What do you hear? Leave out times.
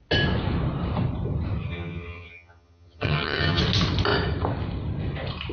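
Metal spoon scraping and clinking against a ceramic bowl while eating, in two bouts.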